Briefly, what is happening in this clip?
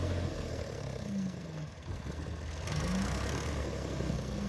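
Ford 555 backhoe loader's diesel engine running, its revs rising and falling in steps as the loader arms are worked. A few sharp clunks come through it.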